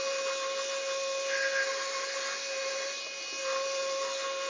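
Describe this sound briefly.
Random orbital sander with a dust-extractor hose attached, sanding the edge of a wooden beehive box. It gives a steady whine over a rushing hiss.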